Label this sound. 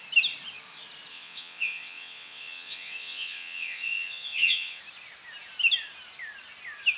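songbirds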